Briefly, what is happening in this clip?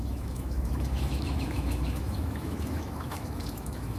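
Garden birds chirping.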